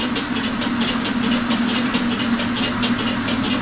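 Thin copper metal leaf crinkling and tearing in the fingers, a faint irregular crackle of several small ticks a second, over a steady low hum.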